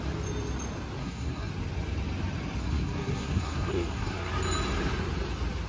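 Heavy rain hissing down on a street with traffic, and a bus engine running close by as a steady low rumble under the rain.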